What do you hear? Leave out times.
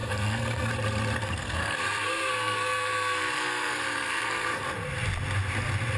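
Supercharged alcohol-burning 540 cubic-inch V8 of a flatbottom drag boat running on the water, a new engine on its first test outing. It holds a steady note for most of the first two-thirds.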